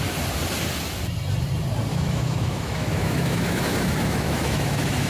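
Surf washing on a beach, with wind on the microphone. A low steady hum joins in under it from about one and a half seconds in.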